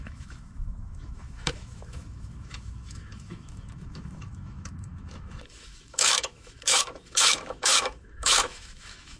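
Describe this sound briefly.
Tools and parts being worked on a go-kart.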